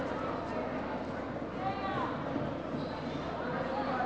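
Audience chatter in a hall, with one short high-pitched vocal call about two seconds in that rises and falls in pitch.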